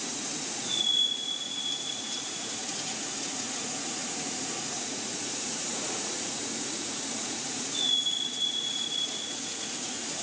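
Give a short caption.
Kinetic K5000xmc CNC plasma cutting machine cutting steel plate: a loud steady hiss from the plasma torch.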